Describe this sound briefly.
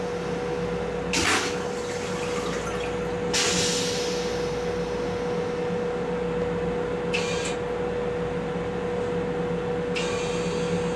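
Steady hum inside an M7 electric railcar's restroom, with a constant tone. It is broken by a few sharp knocks and short spells of hiss.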